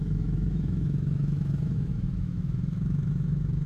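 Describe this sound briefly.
Dense motorbike and car traffic heard from inside a car moving slowly through it: a steady low rumble of engines and road noise, with motorbikes close alongside.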